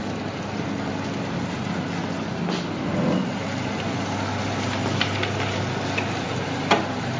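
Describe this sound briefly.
Wooden spoon stirring stewing cabbage in a stainless steel pot over a steady sizzle.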